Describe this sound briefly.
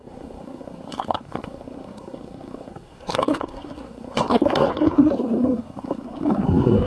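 Underwater sound heard through the camera housing: a scuba diver breathing through a regulator.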